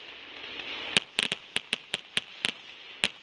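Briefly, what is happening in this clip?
Aerial fireworks display.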